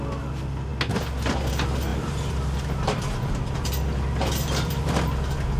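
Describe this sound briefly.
Fishing boat's engine running with a steady low drone, over irregular sharp knocks and clatter of crabs and gear being handled on deck.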